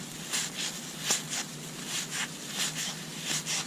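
Cardboard 1981 Fleer baseball cards being thumbed through by hand, each card sliding off the stack with a soft swish about every half second, with one sharper click about a second in.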